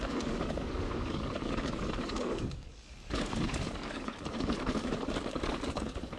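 Mountain bike riding down a dirt trail: tyres rolling over dirt and rocks, with the bike rattling. The noise dips briefly a little after two and a half seconds in.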